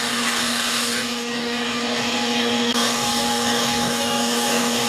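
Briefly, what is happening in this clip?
Bandsaw running and cutting a curve through a thick wooden board: a steady motor hum under the noisy rasp of the blade in the wood.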